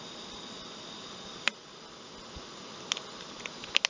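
Several sharp metal clicks and clinks as a small camping pot is set on a backpacking stove and handled, the loudest about a third of the way in and a quick pair near the end, with a plastic water bottle being capped. Under them runs a steady faint hiss.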